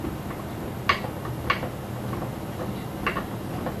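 Metal pole bracket and carriage bolts being handled and fitted together: three light, sharp metallic clicks, about a second in, shortly after, and again near the end.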